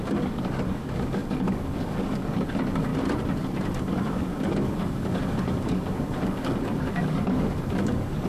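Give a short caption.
Steady rain falling, with scattered light taps of individual drops.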